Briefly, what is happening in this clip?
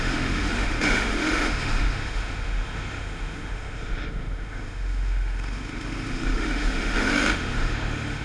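Quad bike engine running under way, its revs rising and falling through the gears.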